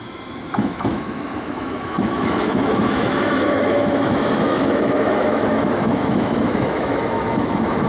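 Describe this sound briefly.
Southeastern electric multiple-unit train running past close by on the near track, its wheels clattering rhythmically over the rail joints.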